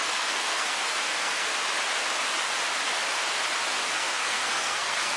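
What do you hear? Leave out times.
Water rushing down a rocky cascade at the top of a waterfall, a steady hiss.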